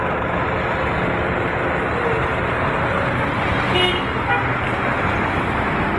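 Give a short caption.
Steady street traffic and engine noise.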